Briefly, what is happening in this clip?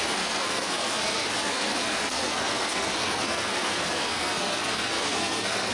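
Water from a small forest waterfall or stream rushing over rocks.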